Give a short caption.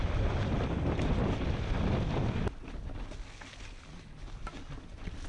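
Wind buffeting a camera microphone on a descending mountain bike, with the tyres rumbling and rattling over a loose dirt trail.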